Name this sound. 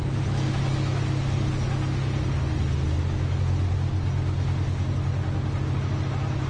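machinery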